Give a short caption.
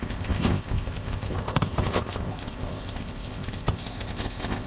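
Folding mobility scooter on the move: a steady electric motor whine under a heavy rumble, with frequent rattles and knocks from the frame.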